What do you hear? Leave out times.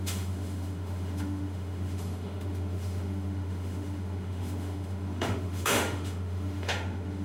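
A metal ladle clanking against a wok a few times.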